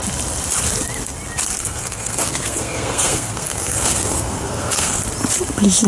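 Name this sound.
footsteps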